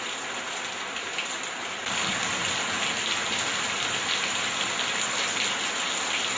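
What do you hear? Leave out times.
Heavy rain falling steadily, water streaming off the veranda roof and pattering on the wet paving and grass.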